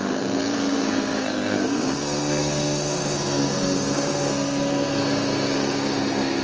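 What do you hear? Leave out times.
A 70 mm, 10-blade electric ducted fan on a radio-controlled delta-wing jet model runs continuously in flight with a steady whine. Its pitch bends up and down a few times as the model passes and the throttle changes.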